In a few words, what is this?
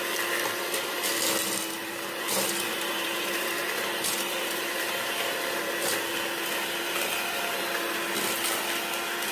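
hand mixer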